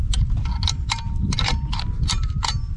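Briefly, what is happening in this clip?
Irregular metallic clinking, a dozen or more sharp clinks, several ringing briefly, over a steady low rumble.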